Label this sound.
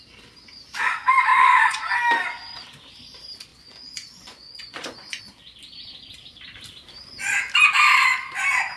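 chicken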